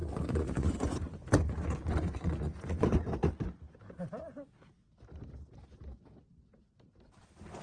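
Setpower portable fridge being rolled on its wheels over rocky dirt, its wheels and metal frame rattling for about four seconds, then much quieter with only scattered faint clicks.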